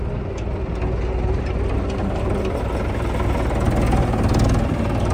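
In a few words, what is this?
tractor engine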